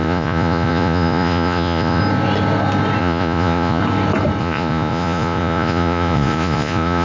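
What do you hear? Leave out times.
A steady mechanical hum from a kitchen appliance, with a few short eating clicks and knocks as string beans are picked up and eaten by hand.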